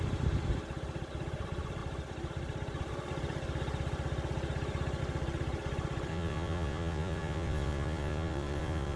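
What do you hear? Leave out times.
Outdoor ambience: a steady low rumble.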